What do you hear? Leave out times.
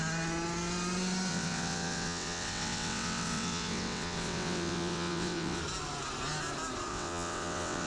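GoPed GoQuad's small engine running hard, heard from on board.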